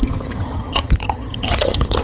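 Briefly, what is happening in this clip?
Crunching and chewing of chocolate-coated ice cream: the hard chocolate shell cracks into many sharp crackles with each bite, and chewing goes on between bites.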